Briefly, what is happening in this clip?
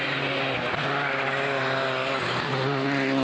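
Rally cars at speed on a loose-gravel stage.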